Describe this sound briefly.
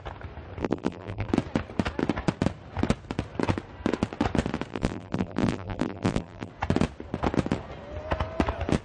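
Aerial firework shells bursting in a dense, continuous barrage.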